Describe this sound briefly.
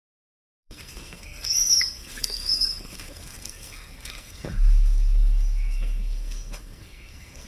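Forest birds calling.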